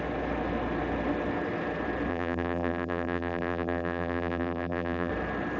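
Water rushing through a partly closed ball valve and venturi injector driven by a booster pump: a steady hissing rush with a steady high whine, the motive flow being throttled down.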